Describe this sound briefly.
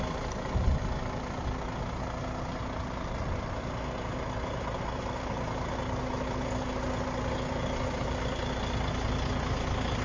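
DAF XF105.410 tractor unit's 12.9-litre six-cylinder PACCAR MX diesel idling steadily.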